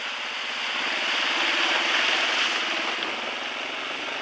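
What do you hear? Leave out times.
Dirt bike rolling down a rocky trail with its engine running low under a steady rush of wind and tyre noise.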